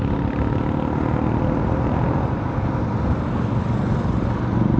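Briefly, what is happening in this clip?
A Royal Enfield Himalayan's single-cylinder engine running steadily at road speed under wind rush on the microphone.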